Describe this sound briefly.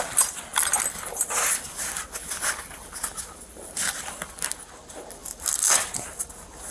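Rustling and handling noise.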